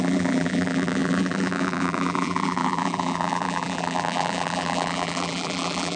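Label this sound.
car engine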